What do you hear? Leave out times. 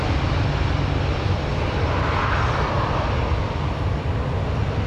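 Airbus A320-200 jet engines running as the airliner rolls out along the runway after landing.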